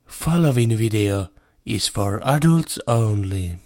Speech > Solo speech
Following video is for adults only (calm voice)
male, calm